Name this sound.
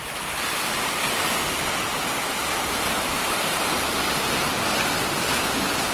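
ocean waves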